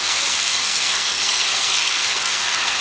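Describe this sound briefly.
Potatoes, carrots and parsley sizzling steadily in oil in a frying pan, while a wooden spatula stirs them.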